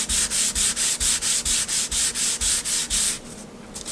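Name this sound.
sanding block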